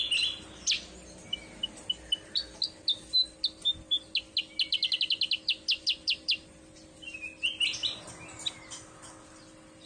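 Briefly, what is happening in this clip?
Caged bulbuls singing clear, whistled phrases, with sharp chips and fast rapid-note trills between. A faint steady hum runs underneath.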